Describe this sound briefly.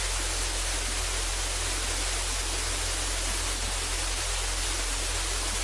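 Loud, steady static hiss over a low hum, unchanging throughout, with no separate sounds standing out.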